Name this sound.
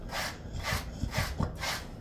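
dog brushing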